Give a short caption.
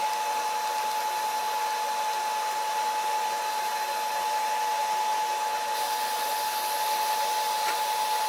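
A K40 CO2 laser cutter running while it cuts cardboard: a steady whir of its fans and pumps with a steady hum.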